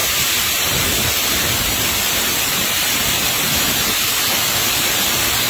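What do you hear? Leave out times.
Steady rushing of a tall waterfall, its water pouring down into a pool.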